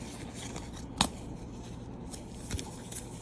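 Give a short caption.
Folded paper leaflet from a gacha capsule being unfolded and handled, rustling and crinkling, with sharp clicks scattered throughout.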